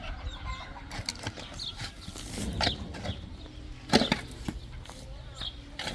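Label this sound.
shovel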